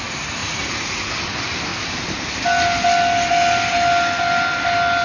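A Japanese railway level crossing's warning bell starts ringing about two and a half seconds in, a steady two-note clang repeating about twice a second, warning of an approaching train. Before it, a steady hiss.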